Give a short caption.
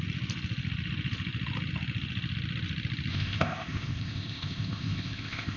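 Small Chinese single-cylinder diesel engine running steadily, driving an irrigation water pump with an even, fast low chug. A few sharp metallic clicks and knocks come as the pump fittings are handled.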